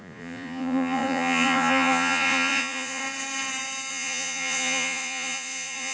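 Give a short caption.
Snowmobile engines running at high revs as the machines skip across open water: a high steady engine note.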